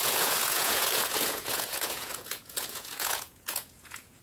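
Small plastic zip bags of diamond painting drills crinkling as they are handled. The rustle is densest for about the first second and a half, then comes in short scattered crackles.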